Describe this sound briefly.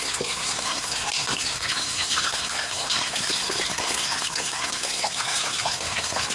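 Steady trickle of running water, with a few sharp clinks of a spoon and chopsticks against bowls and a metal pot.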